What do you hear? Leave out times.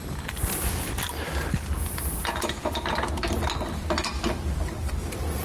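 Hand ratchet clicking in quick, irregular runs as it is worked back and forth, tightening the adjuster clamp bolts on the steering linkage. Now and then the tool clinks against the metal.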